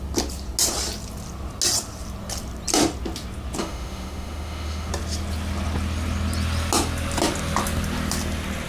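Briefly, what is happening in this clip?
Metal spatula scraping and clinking against a metal kadai as a thick jackfruit, potato and fish-head curry is stirred.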